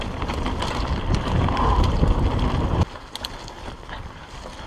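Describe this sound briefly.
An On-One hardtail mountain bike being ridden fast down a dirt and stony trail: wind buffets the camera microphone, the tyres rumble over the ground and the bike rattles over bumps.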